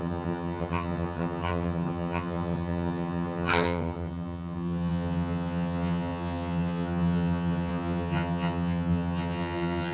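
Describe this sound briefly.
Excavator diesel engine running, heard from inside the cab, with a few light clicks.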